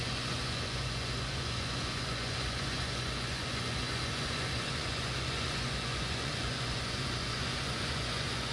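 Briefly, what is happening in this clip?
A light propeller aircraft's engine and propeller running steadily in flight, heard from inside the cockpit under a constant rush of air noise.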